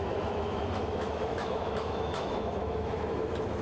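Washington Metro train running on the elevated track overhead: a steady rumble with a held whine and a few faint clicks of the wheels.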